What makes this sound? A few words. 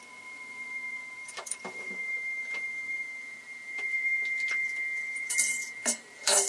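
tambourine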